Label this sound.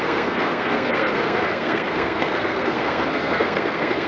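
audience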